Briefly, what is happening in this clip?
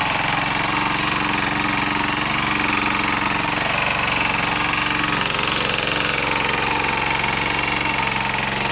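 Engine of a Yağmur YET-510 walk-behind rotary tiller running steadily under load as its tines churn through garden soil.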